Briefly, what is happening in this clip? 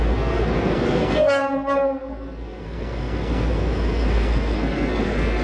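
V/Line N-class diesel-electric locomotive hauling a passenger train past at close range.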